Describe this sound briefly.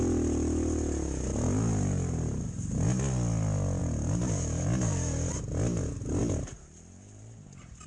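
Chinese enduro motorcycle engines revving hard and dropping back again and again under load while riding through a deep puddle.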